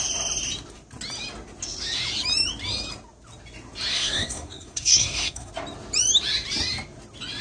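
Melanic Spanish Timbrado canaries giving short, high-pitched chirping calls in little clusters about once a second, with a brief buzzy note near the start.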